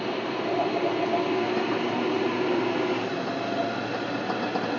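JR Kyushu 305 series electric train running, heard from inside motor car MoHa 305-106: a steady motor whine over the rumble of wheels on rail.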